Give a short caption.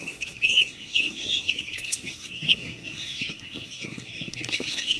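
A large flock of domestic chicks peeping continuously, many high chirps overlapping into a dense chorus.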